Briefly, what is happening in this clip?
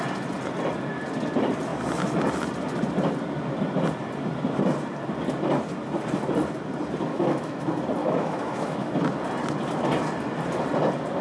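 Running noise of a limited express train heard from inside a passenger car: a steady rumble with frequent irregular clicks and knocks from the wheels on the track.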